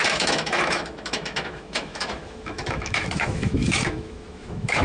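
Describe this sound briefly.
Steel control-cabinet door being unlatched and opened, and the cabinet handled.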